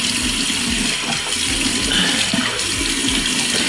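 Bathroom sink tap running steadily while hands splash water onto the face to rinse off cleanser.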